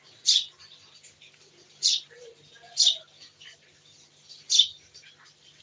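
Pet parakeet giving four short, sharp, shrill calls, spaced irregularly about a second or more apart.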